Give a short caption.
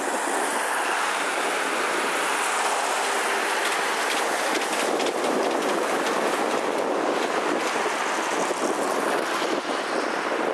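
Steady noise of road traffic, with a monorail train passing on its elevated track.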